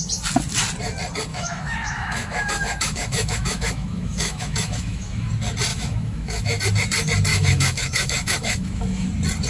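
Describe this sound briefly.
Small hand saw cutting through a green bamboo stem, steady back-and-forth rasping strokes.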